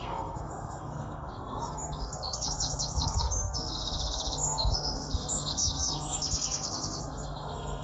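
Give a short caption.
Birds singing.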